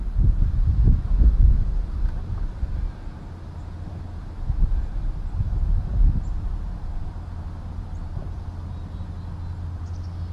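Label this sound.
wind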